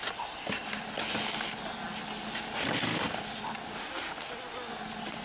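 Handling noises of a shotgun and its rest bag on a shooting bench: a few light clicks, then a louder rustling thump about two and a half seconds in.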